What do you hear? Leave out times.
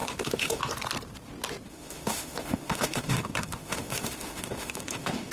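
Prop banknotes and paper envelopes being handled: scattered soft clicks and crinkles at an irregular pace.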